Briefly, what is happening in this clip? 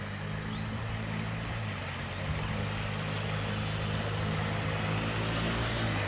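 Small outboard motor on an inflatable dinghy running steadily as the boat approaches and passes close by.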